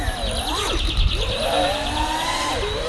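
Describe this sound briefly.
FPV freestyle quadcopter's four brushless motors and propellers whining, the pitch sweeping up and down with the throttle, with several loud full-throttle punches.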